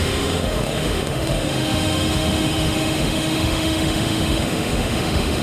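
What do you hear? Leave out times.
Vintage McCulloch 100cc two-stroke kart engine running at racing speed, heard on board.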